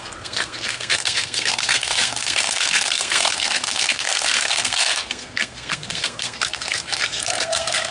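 Dried maize being shelled by hand: a dense crackling as kernels are twisted loose from the cob and rattle down into a wicker basket. It starts about half a second in, eases off around the middle, then picks up again.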